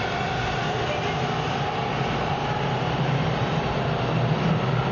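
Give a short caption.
TTC subway train running past along a station platform.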